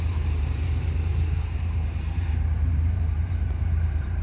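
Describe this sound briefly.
Diesel freight locomotive engine running with a steady low rumble.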